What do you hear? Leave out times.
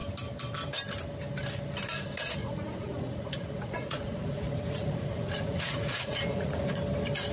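Steel brick trowels clinking and clattering against each other and a metal sheet in quick clusters of sharp strikes as they are handled and dipped in a tub of black coating, over a faint steady hum.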